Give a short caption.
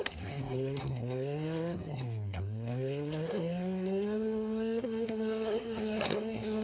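A demo-cross car's engine, heard from inside the stripped cabin, revving up and dropping back again and again as it is driven hard around the dirt track.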